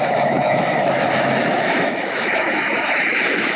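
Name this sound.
turboprop aircraft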